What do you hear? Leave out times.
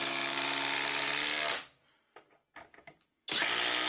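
Flex 24V brushless impact driver driving long fasteners into stacked OSB boards under load, impacting.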